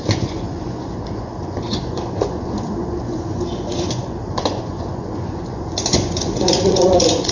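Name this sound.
cardboard box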